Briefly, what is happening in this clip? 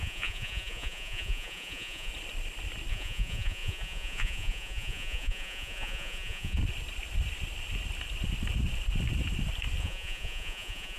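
Wind buffeting the camera microphone: a steady hiss.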